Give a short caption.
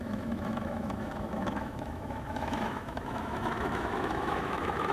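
Skateboard wheels rolling on concrete, a steady rolling noise that grows louder and rises slightly in pitch before easing off.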